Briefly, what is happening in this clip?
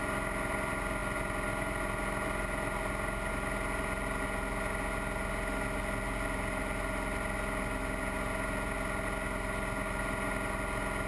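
Scottish Aviation Bulldog's four-cylinder Lycoming piston engine and propeller droning steadily, heard inside the cockpit.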